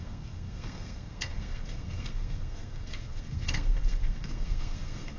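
Scattered light metal clicks and handling noise as a 1-inch aluminium wheel hub is pushed and fitted onto a steel go-kart axle.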